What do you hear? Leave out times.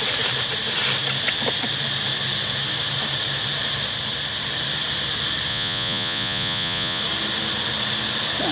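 Insects droning steadily in a high, even buzz, with faint short chirps now and then.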